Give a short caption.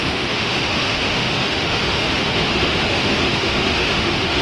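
Steady rush of air past a glider's cockpit canopy on the approach at about 55 knots.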